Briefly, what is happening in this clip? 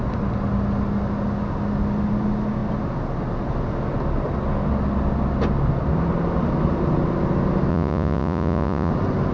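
Truck's diesel engine running on the move, a steady low drone whose pitch shifts up and down a little as engine speed changes, over road noise.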